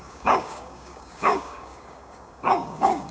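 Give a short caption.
A Beauceron barking.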